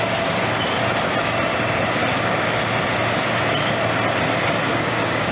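Old combine harvester running steadily at work in the field, a constant loud mechanical noise that does not let up.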